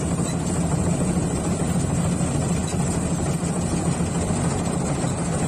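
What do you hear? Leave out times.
Dasmesh combine harvester running while cutting paddy.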